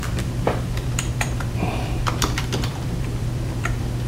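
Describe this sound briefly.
Computer keyboard being typed on: scattered, irregular key taps as numbers are entered and tabbed between cells, over a steady low hum.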